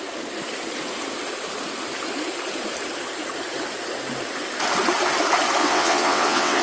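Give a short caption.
Steady running water.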